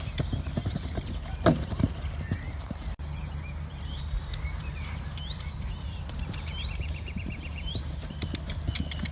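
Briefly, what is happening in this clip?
Connemara-type pony's hooves drumming on grass turf at a canter.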